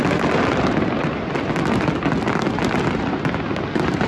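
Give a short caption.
Aerial fireworks display going off in a dense, continuous barrage of overlapping bangs and crackling.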